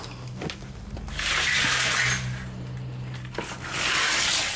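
Two long rustling swishes, each about a second, as rubbish is cleared from the floor, over a faint steady low hum.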